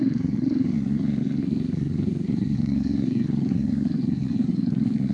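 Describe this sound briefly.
Small engine of a ride-on miniature railway locomotive running steadily as it pulls the train along the track.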